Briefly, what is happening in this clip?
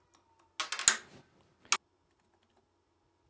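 Small sharp clicks of a neodymium disc magnet snapping against the electromagnet's core and the fingertip as it is held under the coil.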